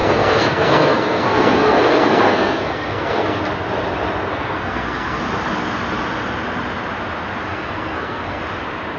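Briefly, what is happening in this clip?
Airbus A320-232 jet with IAE V2500 turbofan engines passing low on final approach for landing.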